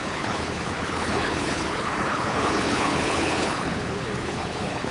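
Outdoor background noise, a steady rumble and hiss that swells through the middle and eases off toward the end.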